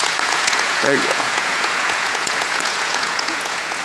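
Audience applause, a steady patter of many hands that fades near the end. Sharper single claps from one person clapping close to the podium microphone stand out above it.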